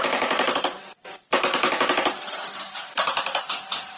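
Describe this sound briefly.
Mallet striking a wood chisel in quick runs of taps, chopping out wood at the corner of a wooden frame, with short pauses between runs.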